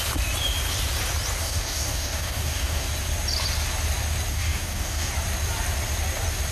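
Outdoor ambience: a steady low rumble with faint, high, short chirps, a run of them falling in pitch about a second in, and a few light clicks.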